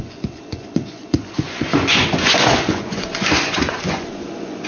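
German shepherd's claws and paws clicking on a tile floor as it walks, a quick irregular run of taps, followed by louder breathy sniffing in the middle.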